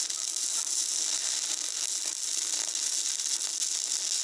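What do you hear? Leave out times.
Stick welding arc from a 1/8-inch 6010 electrode at 100 amps, crackling steadily as a weld is run along the gussets.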